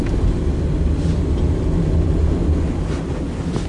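Interior cabin noise of a 2013 Honda Fit being driven on a snowy road: a steady low rumble of engine and tyres, with a few faint ticks.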